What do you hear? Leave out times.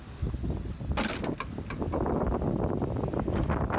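Handling noise around a car's boot and rear door.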